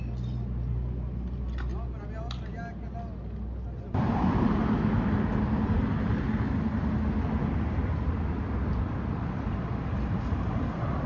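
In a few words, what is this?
traffic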